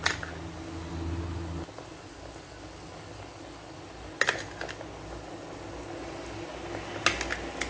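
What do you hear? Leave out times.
A few light clicks and taps of a utensil against the metal steamer tray and plate as steamed vegetables are moved out of the rice cooker, over a low steady hum.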